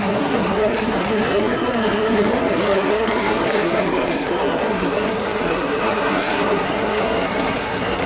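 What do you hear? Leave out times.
English Electric Class 50 diesel locomotives running under power, giving the hoover-like whine the class is known for over a steady engine drone.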